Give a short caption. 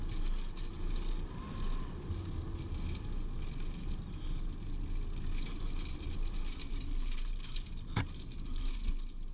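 Mountain bike running fast down a dirt downhill trail: tyre and trail rumble with wind rushing on the camera's microphone, and the bike rattling over the bumps.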